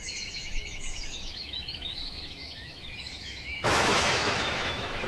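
Several birds singing and chirping together, a lively chorus of quick high notes. About three and a half seconds in, a sudden loud rushing noise cuts in and fades away over about two seconds, drowning out the birds.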